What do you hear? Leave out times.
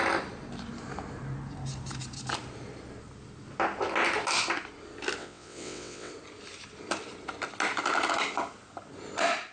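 Clicks, snaps and knocks of a Bauer C 1 Super 8 cine camera being handled, its film door shut and switches worked.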